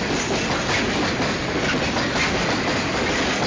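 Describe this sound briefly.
Freight train of open coal wagons rolling past, with wheels clacking over the rail joints.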